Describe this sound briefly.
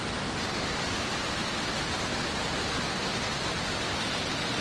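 Steady rushing of a large cascading waterfall, white water tumbling over boulders close by.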